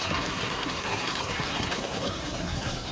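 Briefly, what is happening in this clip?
Mapo tofu ladled into a hot black earthenware pot, sizzling.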